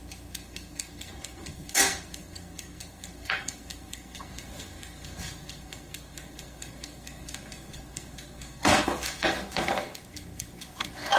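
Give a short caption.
Kitchen knife cutting soft dough into small cubes on a wooden cutting board.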